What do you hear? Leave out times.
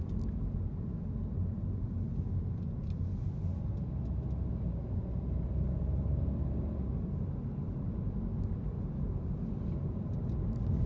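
Steady low road and engine rumble of a car driving in city traffic, heard from inside the cabin, with a few faint clicks scattered through it.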